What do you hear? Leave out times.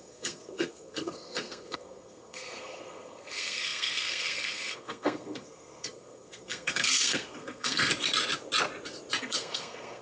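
Long steel screws clinking and scraping as they are slid through a pool pump motor's end bell and housing.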